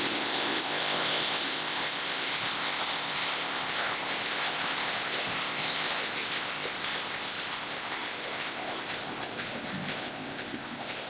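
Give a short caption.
Märklin model trains running on grey metal track.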